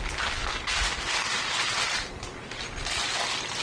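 Rustling and scraping as a vinyl pouch is opened by hand and a folded fabric softbox is pulled out of it, in a run of irregular scrapes and crinkles.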